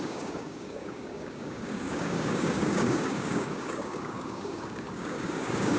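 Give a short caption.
Surf: waves washing in one after another.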